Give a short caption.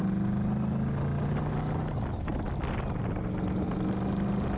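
Touring motorcycle engine pulling away.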